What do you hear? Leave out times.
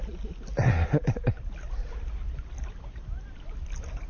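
Lake waves from a boat wake sloshing and splashing against a camera at the water's surface.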